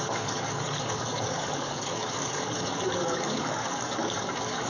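Yogurt-based fish curry bubbling and sizzling in a pan over medium heat: a steady hiss.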